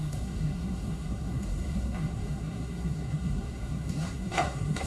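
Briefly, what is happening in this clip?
Whole spices (bay leaves, cinnamon, cloves, cardamom) sizzling in hot ghee and coconut oil in a pot.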